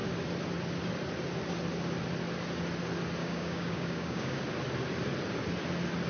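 Standing electric fan running with a steady low hum and an even rush of air.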